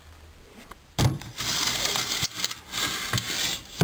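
Handling noise: a sudden bump about a second in, then close, loud rubbing and rustling that runs on, like a handheld camera's microphone being rubbed as it is swung about.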